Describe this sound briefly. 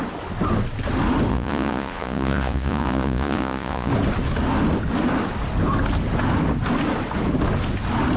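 Wind buffeting an action camera's microphone together with water rushing and splashing along a moving rowing boat's hull and oars. The noise swells and eases in a regular rhythm with the rowing strokes.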